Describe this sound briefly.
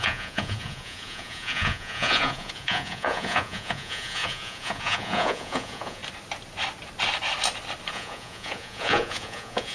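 Plastic valve cover with its rubber gasket being worked down onto the cylinder head by hand: rubbing and scraping of plastic against the engine and wiring, with scattered light clicks and knocks.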